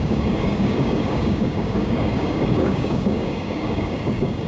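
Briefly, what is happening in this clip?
Freight train of tank wagons passing over a level crossing, its wheels running loud and steady over the rails.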